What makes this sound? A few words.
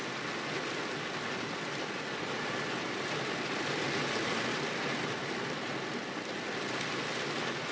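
rain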